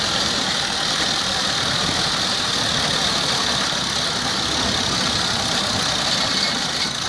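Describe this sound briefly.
Rakovica 65 tractor's diesel engine running hard under load while its Rinieri flail mulcher chops through brushwood, a dense, steady clatter of flails and engine. The tractor is struggling a little with the mulcher.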